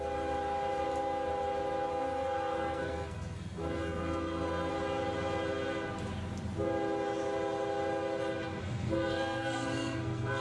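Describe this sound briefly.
Diesel freight locomotive's multi-chime air horn blowing a run of about seven blasts, the first four in a long-long-short-long pattern for a grade crossing, over the low rumble of the locomotive's diesel engine.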